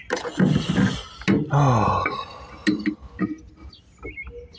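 A man's low, wordless voice mumbling and grunting, loudest in the first two seconds, with a few sharp clicks of engine parts being handled.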